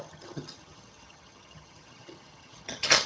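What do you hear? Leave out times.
Fabric being handled at a stopped sewing machine.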